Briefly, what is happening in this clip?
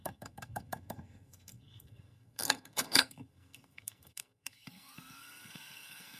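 Scratching and scraping at scratch-off cards.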